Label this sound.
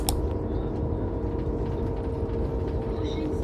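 outdoor ambience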